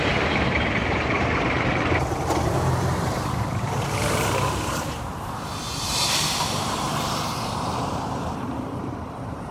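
Road-traffic noise, a steady rumble of vehicles on nearby roads, with two hissing swells about halfway through.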